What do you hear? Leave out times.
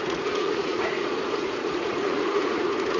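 Road bike rolling along a concrete street.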